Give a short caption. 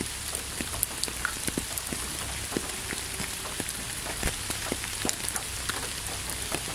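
Small waterfall splashing: a steady hiss of falling water with many separate drips and splashes scattered through it, over a low rumble.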